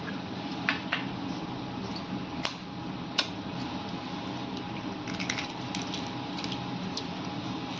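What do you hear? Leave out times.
Eggs being cracked open into a glass bowl: scattered sharp taps of shell breaking, with the wet egg sliding into the bowl, over a steady background hum.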